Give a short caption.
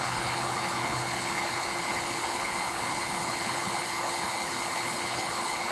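Homemade bee vacuum running steadily, its hose drawing honey bees off the comb: an even rush of air with a constant low hum. It runs at very low speed so it doesn't hurt the bees.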